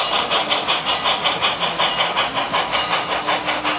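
Large-scale model steam train running past: an even, rapid chuffing rhythm, about four pulses a second, over a steady hiss and the rolling of the coaches' wheels on the track.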